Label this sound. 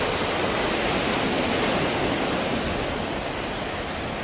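sea waves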